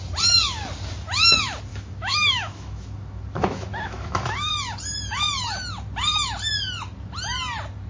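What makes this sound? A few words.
kitten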